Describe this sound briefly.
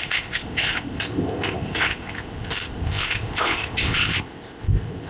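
Metal spoon spreading runny chocolate sponge batter over parchment paper in a baking tray: irregular wet scrapes and light clicks of the spoon.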